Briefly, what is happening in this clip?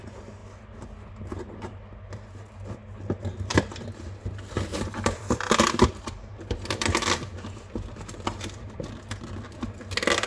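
Scissors cutting and tearing through the tape and cardboard of a shipping box, with the cardboard flaps rustling as the box is pulled open. Irregular bursts.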